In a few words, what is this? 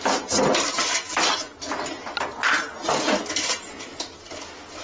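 toilet retrieval tool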